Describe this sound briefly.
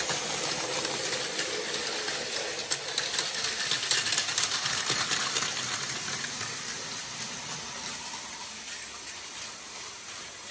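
Plarail Advance battery-powered toy trains running on plastic track: small motors whirring and wheels clicking rapidly.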